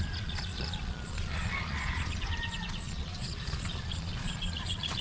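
Farmyard ambience: small birds chirping in quick repeated trills and faint calls of chickens, over a steady low rumble.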